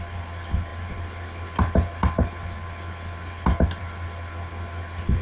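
Computer mouse button clicks, coming in quick press-and-release pairs a few times, over a low steady hum.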